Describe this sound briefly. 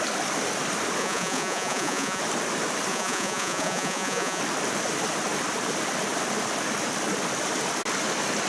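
Small forest stream rushing over rocks in a low cascade: a steady, even rush of water.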